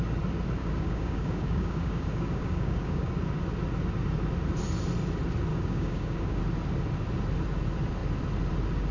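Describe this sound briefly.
Hitachi 350H hydraulic excavator's diesel engine working under load as it digs and loads sand into a dump truck.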